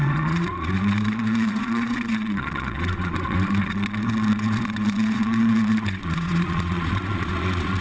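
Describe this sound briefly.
Racing car engine revving hard.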